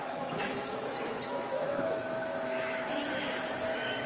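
Open-air ambience: a steady murmur of distant voices, with faint high chirps and squeaks mixed in.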